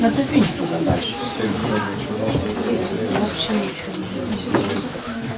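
Several people talking at once: indistinct, overlapping chatter of a small gathering.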